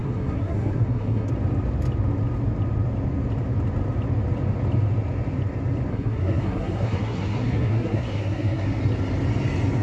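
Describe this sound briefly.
Road and engine noise inside a sedan cruising at highway speed: a steady low rumble under tyre hiss.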